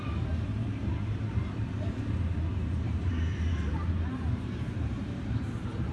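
Indistinct chatter of visitors in an indoor hall over a steady low hum.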